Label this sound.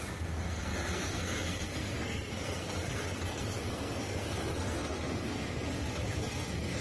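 vehicle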